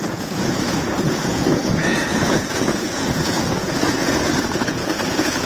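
Sled sliding fast down a snow run, its bottom scraping and rattling over the packed, lumpy snow in a steady rushing noise.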